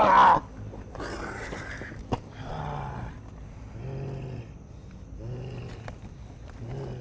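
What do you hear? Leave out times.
A man in a trance-like state crying out without words.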